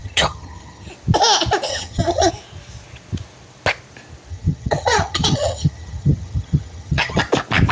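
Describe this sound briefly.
Baby laughing in four bouts of high, breathy giggles with short pauses between them.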